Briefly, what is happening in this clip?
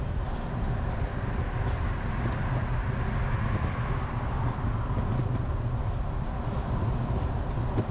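Wind buffeting a GoPro's microphone while road cycling, a steady low rumble.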